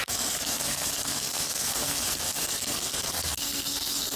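Slices of pork belly sizzling on a griddle pan: a steady frying hiss with small crackles of fat.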